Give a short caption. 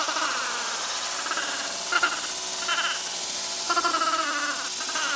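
A small dog gives a series of high, warbling yelps and yowls, about six calls, their pitch wobbling as a jet of air blows into her open mouth. A steady rush of air from an electric blower runs underneath.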